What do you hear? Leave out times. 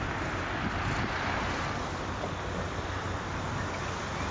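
Road traffic on a city street: cars passing one after another, each swelling and fading away.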